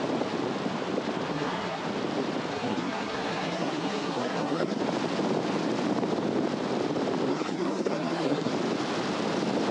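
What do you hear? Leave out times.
Steady rushing wind and road noise from a car driving, even throughout, with no engine note standing out.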